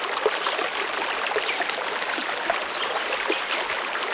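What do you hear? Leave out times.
Running water: a stream flowing steadily, with many small splashes.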